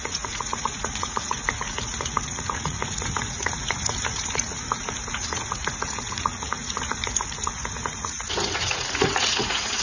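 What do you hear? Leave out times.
Flour-coated chicken pieces deep-frying in hot oil in a pan: a steady sizzle with dense crackling.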